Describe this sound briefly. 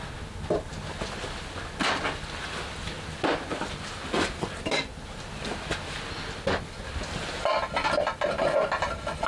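Bottles, jars and small containers set down one by one on a rough wooden shelf: a string of separate knocks and clinks.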